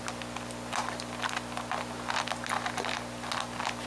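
Megaminx puzzle being turned by hand through a J-perm algorithm: a quick, irregular run of quiet plastic clicks and clacks as its faces turn, with one sharper click about a second in.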